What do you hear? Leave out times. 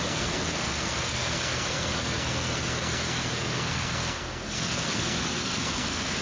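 High-pressure water spray from a D&S Super 5000 car wash blasting over a car: a loud, steady hiss over a faint low hum.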